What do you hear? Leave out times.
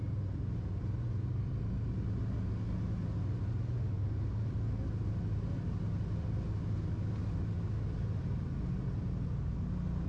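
ATV engine running steadily under way.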